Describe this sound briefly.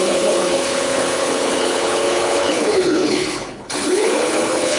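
Bosch electric pressure washer (jet service pump) running with a steady motor hum and water-jet hiss as it sprays an AC coil.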